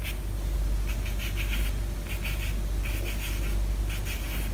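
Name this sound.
charcoal drawing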